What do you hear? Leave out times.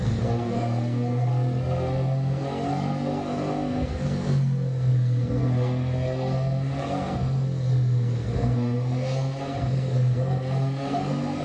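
Mazda RX-7's three-rotor rotary engine running at steady raised revs while being tuned, its pitch drifting only slightly up and down, with no full-throttle sweeps.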